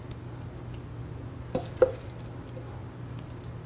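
Moist bread stuffing being spooned into a ceramic ramekin with a wooden spoon: faint soft squishing and two short knocks about two seconds in, over a low steady hum.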